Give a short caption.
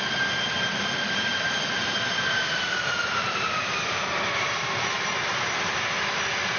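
An A-10 Thunderbolt II's twin General Electric TF34 turbofan engines running loud as the jet taxis.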